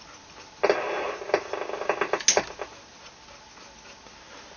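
Realistic DX-160 communications receiver giving a short burst of hiss and then crackles and clicks while being tuned across band D, with one sharp click about two and a half seconds in. It dies away to faint background about three seconds in, with no station heard.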